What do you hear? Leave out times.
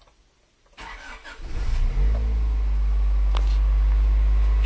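A few faint clicks.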